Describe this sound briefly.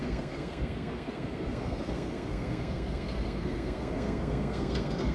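R211 subway train running at speed, with a steady rumble of wheels on rail and some wheel squeal.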